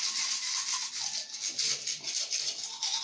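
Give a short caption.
A manual toothbrush scrubbing the front teeth gently in small circles: a rapid run of scratchy bristle strokes on the teeth.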